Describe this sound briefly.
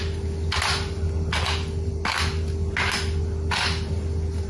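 Hand-twisted pepper mill grinding black peppercorns.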